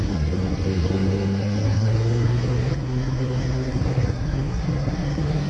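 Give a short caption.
Kawasaki sport motorcycle's engine running under way.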